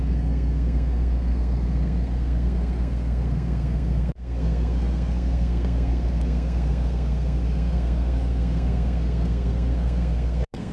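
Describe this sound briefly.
Steady low drone of a large truck's engine idling.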